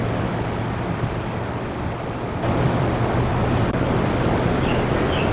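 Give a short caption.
Steady noise of sea surf and wind on the microphone.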